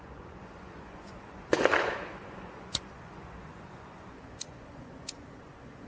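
A paper cartridge being rammed into the chamber of an 1863 Remington New Model Army revolver with its loading lever: a short, loud crunch about two seconds in as the rammer presses the bullet home. Then a single sharp metallic click, and a few more clicks spaced under a second apart near the end as the cylinder is turned by hand.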